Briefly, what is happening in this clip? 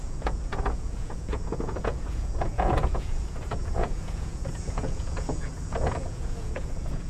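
Steady high drone of insects, with irregular footsteps scuffing and knocking on stone and a low rumble underneath.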